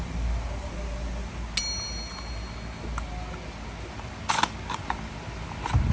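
Plastic clicks and handling knocks as a DJI drone battery is slid into its two-way charging hub, ending in a cluster of loud low thumps near the end. A sharp click with a short high ringing ping sounds about two seconds in.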